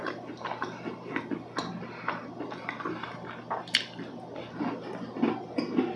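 Close-miked chewing of a soft, moist chocolate nut cookie, with frequent small wet mouth clicks. A sharper bite into the cookie comes about three and a half seconds in.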